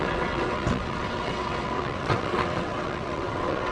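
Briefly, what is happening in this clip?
Scania tipper truck's diesel engine running steadily as its dump body is raised.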